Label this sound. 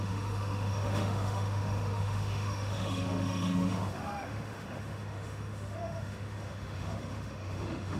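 engine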